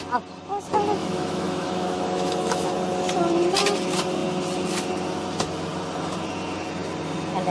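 Steady multi-tone hum of a shop's refrigerated display cases, with a few sharp handling clicks and brief faint voice sounds.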